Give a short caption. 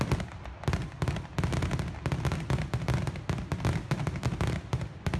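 Fireworks grand finale.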